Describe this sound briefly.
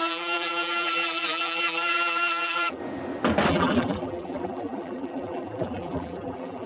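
Small high-speed grinder whining steadily as it scours rust from a pitted cast-iron intake manifold.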